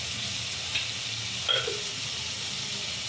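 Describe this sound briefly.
Chicken pieces frying in oil in a kadai with a steady sizzle, as the chilli and coriander powder sit on top before stirring. A few short sharp clicks stand out.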